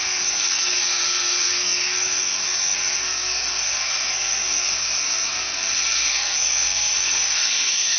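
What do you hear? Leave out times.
Electric tattoo machine buzzing steadily, faint.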